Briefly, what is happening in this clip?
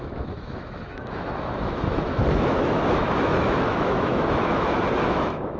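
Steady wind rushing over the microphone of a camera on a moving electric mobility scooter.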